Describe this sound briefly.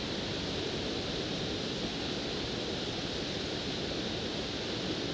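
Steady, even rush of water spilling over a low concrete dam.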